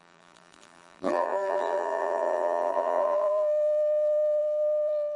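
Golden retriever howling in imitation of an emergency siren. After a quiet start, one long howl begins suddenly just under one and a half seconds in, rich and full at first, then thins to a single steady high note held to the end.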